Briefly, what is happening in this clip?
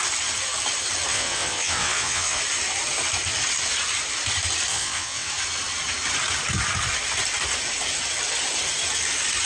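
Several battery-powered Plarail toy trains running on plastic track: a steady whir and rattle of small motors and wheels, with frequent sharp clicks and a few louder clacks.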